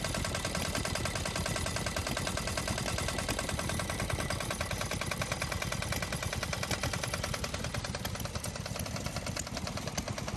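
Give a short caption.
Yanmar L35SS single-cylinder air-cooled diesel engine running steadily, with a rapid, even knock of firing strokes.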